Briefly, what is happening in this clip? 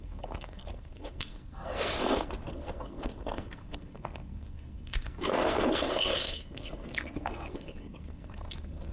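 Close-miked eating sounds of instant noodles: several long slurps.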